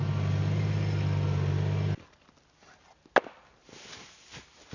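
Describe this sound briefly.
A small machine's engine running steadily.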